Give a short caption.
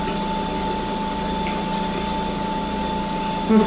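Steady electrical background hum with a constant mid-pitched buzzing tone over a lower hum, unchanging throughout.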